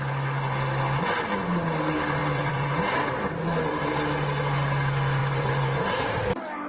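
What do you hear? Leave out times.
Car engine running at a steady pitch.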